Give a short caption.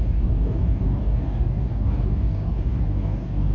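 MTR Kwun Tong Line C-train heard from inside the passenger car while running through a tunnel: a steady low rumble of wheels and traction gear.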